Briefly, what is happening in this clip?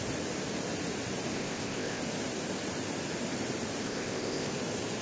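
Bigăr waterfall pouring over its moss-covered rock dome into the pool below: a steady, even rush of falling water in heavy winter flow.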